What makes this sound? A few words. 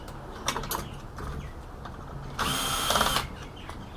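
drill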